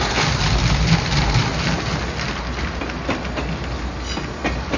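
LEGO 60051 High-Speed Passenger Train running on plastic track under its electric train motor, with a steady running hum and scattered clicks from the wheels passing over the track joints.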